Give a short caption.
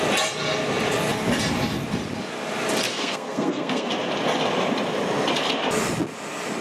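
Compact tracked demolition machine with a hydraulic shear cutting and tearing the steel plates of an oil tank's floating roof. The metal grinds and scrapes over the machine's running hydraulics in a dense, continuous din.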